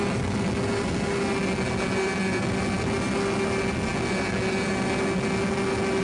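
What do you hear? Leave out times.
O.S. 61 SF two-stroke glow engine on an Ultra Easy Stick RC plane running steadily at high throttle in flight, heard up close from on board. Its pitch dips and wavers.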